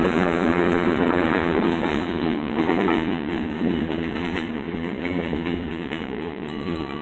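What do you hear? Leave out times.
Freight train boxcars rolling past close by, clattering over the rail joints.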